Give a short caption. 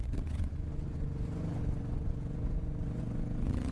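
Motorcycle engine running steadily, its pitch rising a few times as the bike accelerates on a gravel track, with rushing wind noise on the microphone.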